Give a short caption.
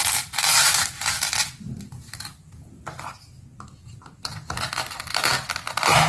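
Hook-and-loop (Velcro) discs on plastic toy fruit halves being torn apart and pressed back together: a crackly ripping sound in several short bursts.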